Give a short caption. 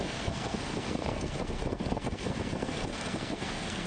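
Cab noise of a vehicle driving over a rough, broken road: continual rumbling and jolting from the tyres and suspension, mixed with wind and a low engine drone.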